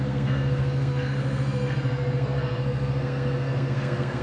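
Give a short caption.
Metrolink commuter train's diesel locomotive departing.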